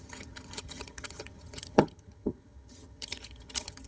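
Clear plastic bag crinkling and crackling as it is handled, with two sharp knocks about two seconds in, half a second apart.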